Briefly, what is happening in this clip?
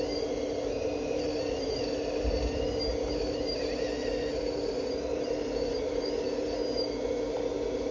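Radio-controlled model excavator running.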